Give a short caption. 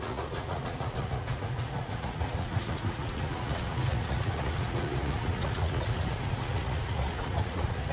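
Steam whistle of an ex-Canadian National 0-6-0 steam locomotive.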